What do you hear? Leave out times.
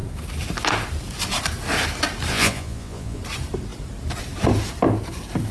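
Handling noise from unpacking porcelain cups out of a box with a foam insert: scattered light knocks and soft rustles.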